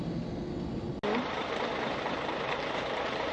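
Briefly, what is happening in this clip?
A road vehicle driving, a steady rumble of engine and road noise.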